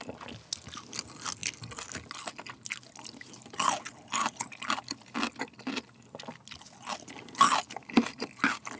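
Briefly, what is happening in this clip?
Close-miked chewing of a mouthful of kimchi with chicken and rice.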